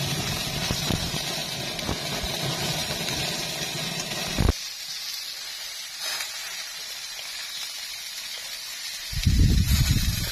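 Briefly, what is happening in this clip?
Wild boar meat and fat sizzling on a wire grill over an open wood fire, with small sharp crackles from the fire.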